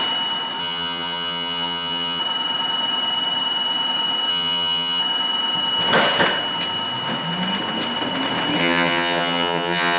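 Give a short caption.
R42 subway car standing at the platform with a steady electrical hum.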